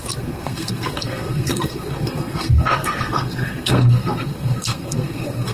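Hand-eating sounds: fingers squishing and mixing soft upma and dal on a plate, with wet mouth clicks of chewing. Two louder thuds about two and a half and three and a half seconds in.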